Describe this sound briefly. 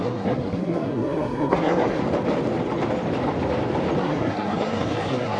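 Electric street tram running along its track, the steel wheels on the rails giving many clicks over a steady rumble.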